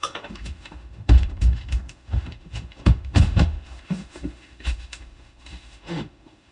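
Irregular plastic clicks and knocks from a PVC condensate-drain fitting and pipe being handled and pressed together with PVC cement. The loudest knocks come about one and three seconds in.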